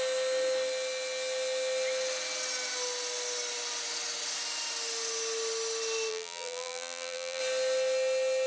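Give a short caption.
Dremel-style rotary tool with a small diamond cutoff disc, just up to speed and running with a steady high whine as a tungsten welding electrode is ground to a point against the disc. Its pitch sags briefly several times, as the tool is loaded by the tungsten pressed against the disc.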